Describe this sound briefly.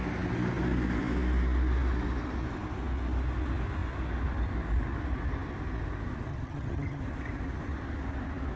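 Street traffic.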